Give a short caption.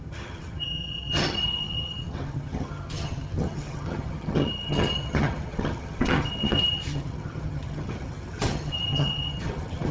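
Irregular knocks and bangs, some sharp and some dull, over a steady low hum, with a few short high beeps in between.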